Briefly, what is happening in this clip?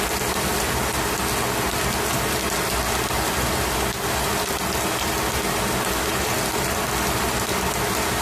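Salted fish fillets sizzling on aluminium foil in a metal pan: a steady hiss with scattered small crackles and pops, over a faint steady hum.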